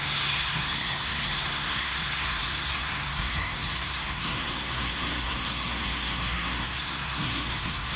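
Electric toothbrush with a round brush head running with a steady buzz. About halfway through its tone shifts as the head is put against the rusty steel grip frame of a Luger P08 pistol to brush off loose rust.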